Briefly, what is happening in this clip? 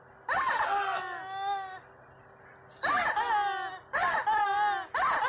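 Yellow rubber chickens screaming: a run of about five long squeals that rise and fall in pitch.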